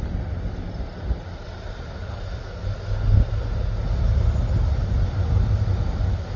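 Colas Rail Freight Class 70 diesel locomotive approaching at the head of a train of tank wagons. Its deep engine rumble grows louder from about two and a half seconds in as it draws nearer.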